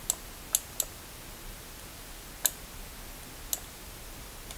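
About six faint, sharp clicks from a computer mouse and keyboard, spaced irregularly over near-silent room tone.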